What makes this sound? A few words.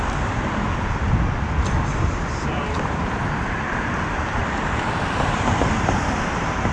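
bicycle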